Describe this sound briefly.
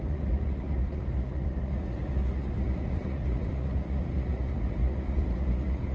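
Steady drone of a car driving at highway speed: engine and tyre noise with a heavy low rumble.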